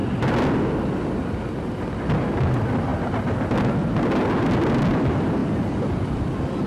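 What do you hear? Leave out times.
Large fireworks display: a dense, continuous barrage of bangs.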